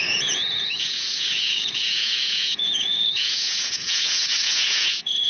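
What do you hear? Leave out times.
Wind rushing over a camera mounted on a moving motorcycle, with a high whistle that wavers up and down in pitch.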